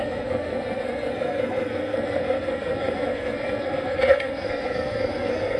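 O gauge model train's Proto-Sound 2.0 diesel engine sound, running steadily, with a single sharp click about four seconds in.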